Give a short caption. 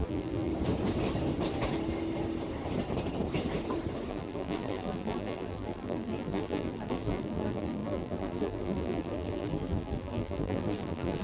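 JR Kyushu electric train on the Kagoshima Main Line running, heard through an open window: a steady rumble of wheels on rail with clickety-clack over the rail joints.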